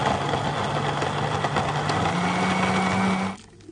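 Electric blender running, blending dates with milk into a milkshake. Its hum steps up in pitch about two seconds in, and it shuts off near the end.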